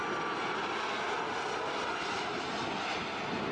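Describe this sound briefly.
FedEx Express Boeing 757 freighter's twin jet engines on landing approach.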